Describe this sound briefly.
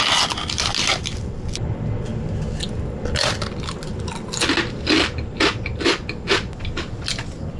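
Crinkling of the plastic wrappers on packaged senbei rice crackers being handled.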